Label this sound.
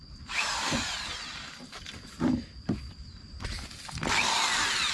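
electric drill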